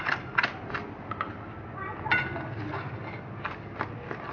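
Spoon tapping and scraping against a ceramic plate as melted butter is spread over a naan: several light, sharp clicks, the loudest right at the start.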